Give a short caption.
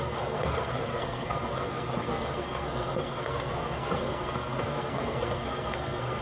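Electric kettle heating water, a steady even noise, with the food in the pot cooking. A few sharp knocks.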